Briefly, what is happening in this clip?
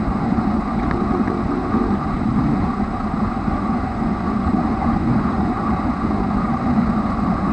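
Steady, muffled underwater noise picked up by a camera filming below the surface.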